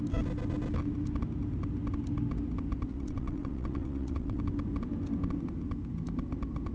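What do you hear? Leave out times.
Convoy of military trucks and pickups driving past on a highway: a steady rumble of engines and tyres.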